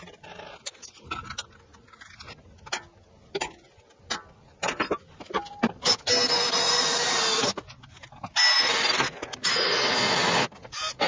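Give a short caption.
Workshop metalworking sounds cut together in short pieces.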